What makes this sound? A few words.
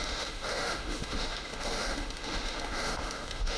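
mountain biker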